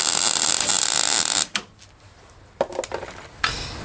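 MIG welding arc crackling steadily as a bead is laid with argon–CO2 shielding gas flowing, then cutting off sharply under two seconds in. A few faint clicks follow.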